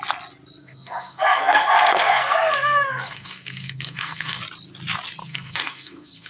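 A rooster crows once about one and a half seconds in, a call of nearly two seconds that falls in pitch at the end, over a steady high insect buzz.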